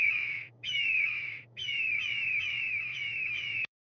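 Eagle call: a run of high, piping notes, each falling in pitch, repeating several times a second. There are two short breaks in the first two seconds, and the calls cut off abruptly near the end.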